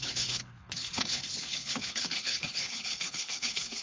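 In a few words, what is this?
wire brush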